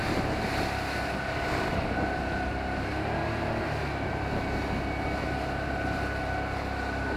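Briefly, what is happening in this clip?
The outboard motor of a MacGregor 26-X running hard at planing speed, with the rush of water and spray from the hull's wake.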